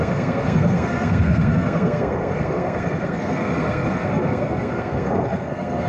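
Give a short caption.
CH-47 Chinook helicopters running on the ground.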